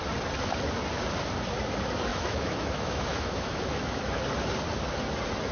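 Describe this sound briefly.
Steady rush of running water.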